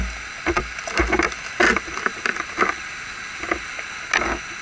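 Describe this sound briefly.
A scuba diver's breathing heard through an underwater camera housing: irregular bursts of exhaled bubbles rattling and gurgling past.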